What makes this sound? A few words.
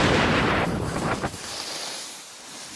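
wind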